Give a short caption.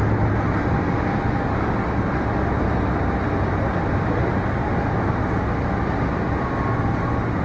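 Diesel-electric locomotive hauling a train of passenger carriages past the platform and away.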